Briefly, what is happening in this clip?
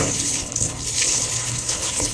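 A metal utensil stirring and scraping stiff peanut butter fudge dough around a stainless steel mixing bowl, with a scratchy rasp and a few sharp clinks against the bowl.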